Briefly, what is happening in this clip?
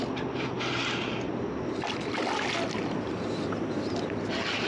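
Steady wind and water noise around a small boat, broken by several short splashy bursts as a hooked redfish thrashes at the surface near the boat.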